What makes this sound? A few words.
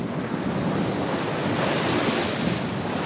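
sailboat wind and water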